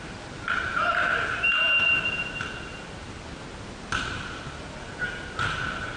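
Volleyball being hit, about five sharp smacks echoing around a large sports hall, with a referee's whistle blown steadily for about a second near the start. Faint voices in the background.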